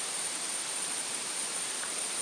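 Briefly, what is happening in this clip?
Waterfall and its cascades pouring into a rock pool: a steady, even rush of falling water, with a thin steady high-pitched tone over it.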